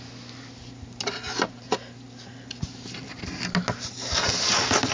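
Handling noise of a phone camera being picked up and moved: scattered light clicks and knocks, two sharper clicks about three and a half seconds in, then rustling toward the end, over a low steady hum.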